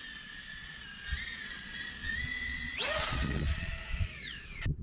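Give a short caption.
Speed quadcopter with eight-blade propellers flying fast: a high motor-and-propeller whine that rises and falls with the throttle.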